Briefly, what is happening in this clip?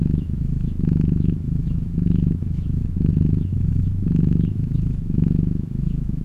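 A domestic cat purring steadily, the purr swelling and fading in an even rhythm with each breath.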